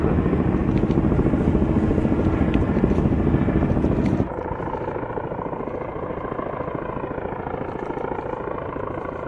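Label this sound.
engine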